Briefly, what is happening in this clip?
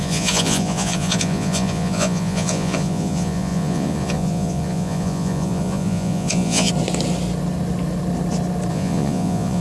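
Steady low hum with a fainter, higher steady tone, and scattered light clicks and ticks.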